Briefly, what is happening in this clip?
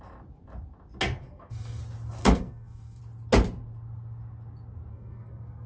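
Hammer blows on the wooden door frame of a shed: six sharp knocks at uneven spacing, the last two the loudest.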